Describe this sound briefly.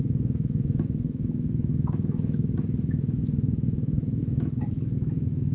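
A small fishing boat's engine running steadily at low speed with an even, low hum.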